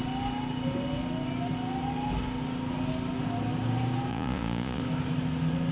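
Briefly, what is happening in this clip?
JR West 207 series electric train's VVVF inverter and traction motors whining as the train accelerates away from a station: a series of rising tones, each climbing and giving way to the next, over a steady hum and rumble of the running gear, heard from inside the car.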